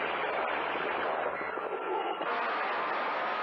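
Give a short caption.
CB radio receiver tuned to channel 28, hissing with steady static, with faint, garbled traces of distant skip signals under the noise.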